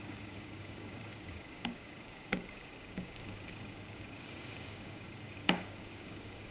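A few small, sharp clicks, two louder ones about three seconds apart: the flex-cable connectors of a smartphone's digitizer and LCD being pressed into their sockets on the main board.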